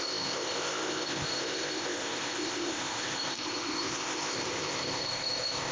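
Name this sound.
vacuum cleaner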